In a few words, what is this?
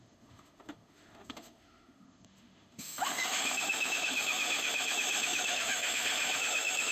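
paint sprayer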